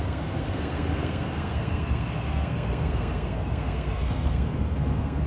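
Steady low rumble of road traffic: vehicle engines running as a pickup truck drives past close by.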